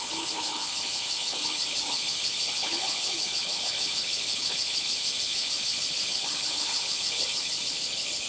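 Cicadas singing in a loud, shrill chorus that pulses several times a second, swelling about half a second in and easing near the end.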